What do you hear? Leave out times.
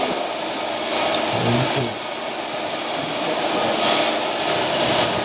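Radio-controlled scale skip-loader truck driving over dirt: a steady mechanical running noise.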